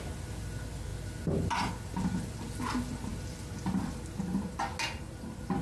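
Kitchen utensils scraping and clinking against cookware in irregular strokes, with a sharp knock about a second in.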